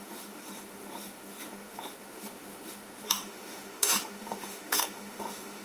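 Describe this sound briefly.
A metal spoon tossing cauliflower florets with spices in a bowl, with about six sharp clinks against the bowl at irregular moments.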